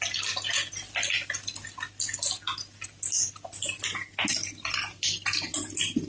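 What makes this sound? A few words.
frying pan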